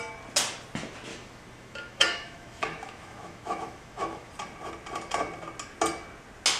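Screwdriver working the cover screws out of a Dayton 2 hp electric motor: irregular sharp metallic clicks and clinks of the tool and screws against the steel end cover, some ringing briefly.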